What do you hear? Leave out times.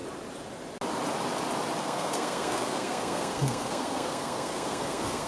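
Outdoor ambience.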